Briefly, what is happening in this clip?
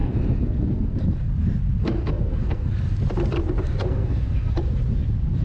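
Strong gusting wind buffeting the microphone in a loud, steady low rumble, with scattered clicks and rattles over it.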